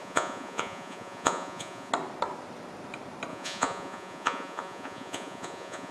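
A metal fork pricking pie-crust dough in a glass pie dish, the tines ticking against the glass with a run of sharp, uneven taps, about two a second.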